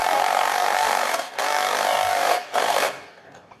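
Cordless power tool whirring in three bursts, a long one, a shorter one and a brief final one, as hose clamps are run down on the new radiator's coolant hoses.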